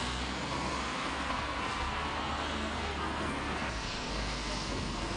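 Steady road traffic noise, a continuous low rumble of passing vehicles with no single event standing out.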